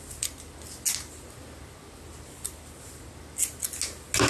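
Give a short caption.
Scissors cutting during craft work: a few scattered short snips and clicks.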